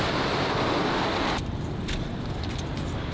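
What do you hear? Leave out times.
Small waves washing up on a sandy beach, a steady rushing surf.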